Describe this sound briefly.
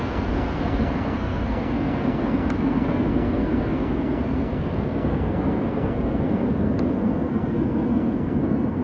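Airbus A319 jet engines at takeoff power passing by: the sound builds to its loudest.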